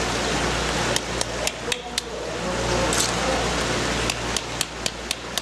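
Small hammer tapping saruboo ark clam shells on concrete, cracking them lightly and roughly so the meat inside isn't crushed. The taps come in two quick runs of about four a second, with a single tap between them.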